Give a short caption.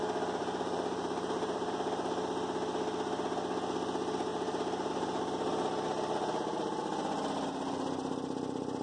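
Ingersoll Rand 7.5 hp belt-driven reciprocating air compressor running steadily, its electric motor driving the pump flywheel through V-belts.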